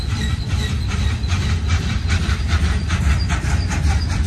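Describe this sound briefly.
Loaded coal hopper cars of a Union Pacific coal train rolling past on the rails.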